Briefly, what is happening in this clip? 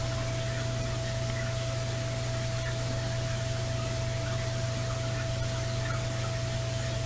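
Heavily amplified background noise of a handheld voice recorder: a steady hiss over a constant low hum and a thin steady tone, with no clear voice.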